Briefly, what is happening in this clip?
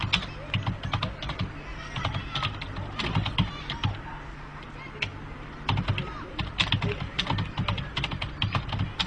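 Typing on a computer keyboard: quick, irregular key clicks in runs.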